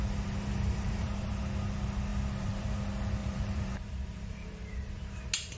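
Chips frying in a deep fat fryer with the oil at about 150 °C: a steady sizzle and bubbling with a low hum under it. The sizzle and hum drop away about three and a half seconds in, and a single click comes near the end.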